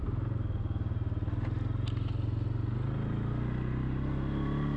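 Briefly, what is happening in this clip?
Quad (ATV) engine running under way, its pitch rising and falling a little with the throttle.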